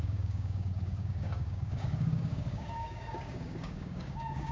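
A motorcycle engine running close by with a steady low hum as the bike passes. A high steady tone sounds twice, from about two and a half seconds in and again near the end.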